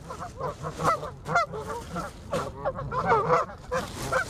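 A flock of Canada geese honking, many short overlapping calls several a second.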